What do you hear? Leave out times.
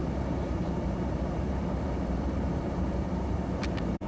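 Blizzard wind blowing hard against the microphone.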